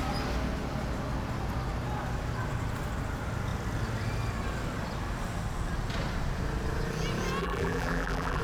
Kaohsiung Municipal Fuh-Hsing Primary School - Standing under a big tree
Standing next to Primary school, Students are playing games, Standing under a big tree.Sony PCM D50
高雄市 (Kaohsiung City), 中華民國, 5 April, 15:12